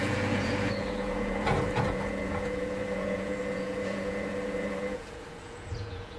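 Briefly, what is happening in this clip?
Hoover Dynamic Next front-loading washing machine tumbling a wash.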